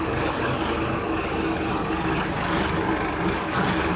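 Truck engine idling steadily with a low, even rumble, with a short burst of noise near the end.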